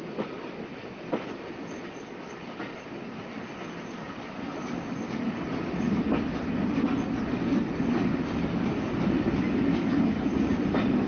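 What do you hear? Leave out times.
Steam-hauled passenger train running on the rails, heard from an open carriage window.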